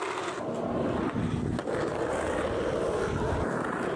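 Skateboard wheels rolling over rough asphalt: a steady rolling noise, broken by a few sharp clicks.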